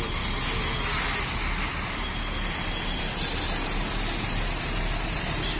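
Diesel engine of a large coach running close by, a steady loud low rumble mixed with road traffic noise.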